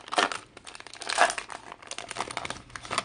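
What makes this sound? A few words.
card pack wrapper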